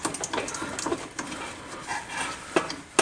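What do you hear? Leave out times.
Irregular metallic clinks, taps and light scraping of hand work on a car's exhaust system as a failed rubber exhaust hanger bushing is cut away with a knife.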